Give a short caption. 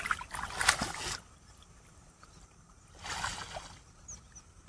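Water splashing and sloshing in shallow, weedy marsh water, in about five short bursts, the last the loudest.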